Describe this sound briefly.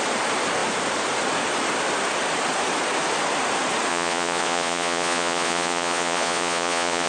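Waterfall on a rocky mountain stream, water pouring over boulders into a foaming pool in a steady, loud rush.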